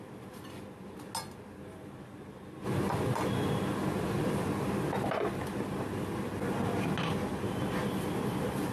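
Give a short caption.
Butter knife clicking and scraping against a ceramic butter dish and plates while butter is spread on toast: many light clicks and a few sharper knocks.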